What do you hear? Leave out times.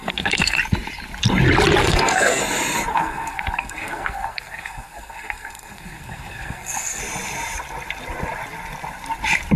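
Scuba diver's breathing underwater.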